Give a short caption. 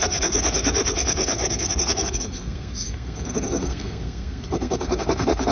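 Prismacolor Premier Parma Violet coloured pencil shading on paper.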